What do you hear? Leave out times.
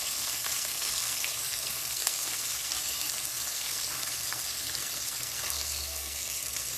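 Chicken pieces sizzling in deep-frying oil, a steady crackling hiss.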